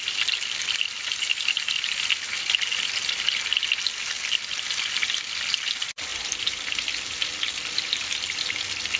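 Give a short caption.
Pieces of skin-on fish frying in hot oil in a pan: a steady, dense sizzle and crackle.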